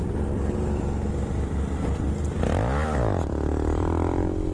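Honda Grom's 125 cc single-cylinder engine running in second gear. About two and a half seconds in it revs up and drops straight back as the clutch is let out, then pulls steadily at a higher pitch: a second-gear clutch-up to lift the front wheel.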